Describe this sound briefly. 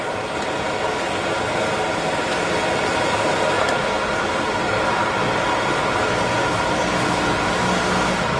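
Steady rushing noise of a gas burner flame under a small pan of boiling pork sukiyaki, with a few light clinks of a metal ladle against the pan.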